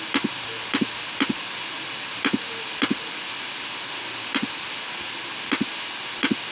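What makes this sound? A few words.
computer mouse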